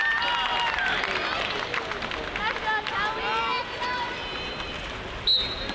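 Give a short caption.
Crowd of spectators and players shouting and calling out over general chatter.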